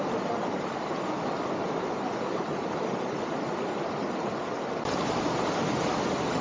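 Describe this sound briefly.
River water flowing, a steady rushing wash with no break.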